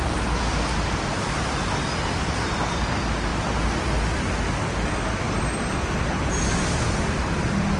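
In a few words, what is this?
traffic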